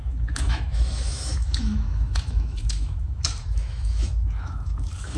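Crispy Korean fried chicken being torn apart by hand and chewed, giving scattered crackles and clicks of the crust.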